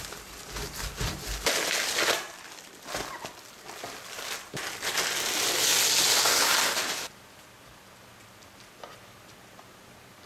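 Wooden rolling pin rolling chocolate pastry dough between sheets of plastic wrap, then the cling film crackling loudly as it is peeled off the dough, the loudest sound, which stops suddenly about two-thirds of the way through. After that only faint, soft handling of the dough.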